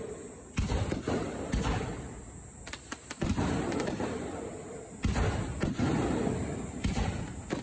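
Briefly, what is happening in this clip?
Aerial fireworks shells bursting overhead in a rapid, irregular barrage.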